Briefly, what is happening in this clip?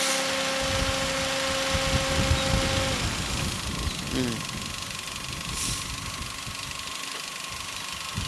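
Honda Amaze's 1.2-litre four-cylinder petrol-CNG engine idling quietly.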